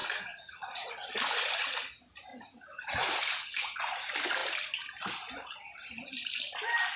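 Water sloshing and splashing in short bouts as water buffaloes (carabao) shift about while wallowing in a shallow muddy creek.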